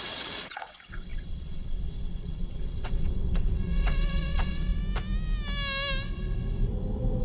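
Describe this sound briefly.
Night-time ambience of steady insect chirring.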